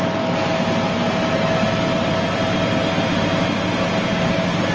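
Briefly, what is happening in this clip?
Helicopter engine and rotor noise heard from inside the cabin in flight: a steady, loud drone with a thin, steady high whine running through it.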